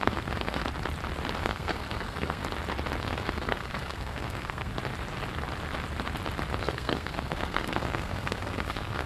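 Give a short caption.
Steady rain falling, a dense patter of drops on the pavement and surfaces around, over a steady low rumble.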